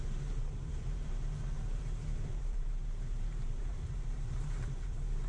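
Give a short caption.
Off-road vehicle driving slowly over a rough, rocky mud track, heard from a camera mounted low on its outside: a steady, loud low rumble with frequent knocks and crunches from the tyres and suspension over stones.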